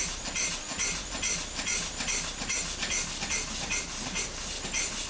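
Two-stroke weed eater engine converted to run on compressed air, turning slowly with a quick puff of hissing air and a click about four times a second in an uneven rhythm. The uploader puts the slow running down to a check valve that lets the air through, with the flywheel's momentum keeping it going.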